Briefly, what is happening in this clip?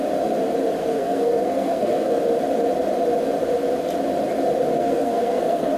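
OK1KIR's 6 cm moonbounce (EME) signal played back from a receiver recording: a wide, rough, wavering band of tone rather than a pure tone, smeared by the moon's libration, here quite mild libration spreading.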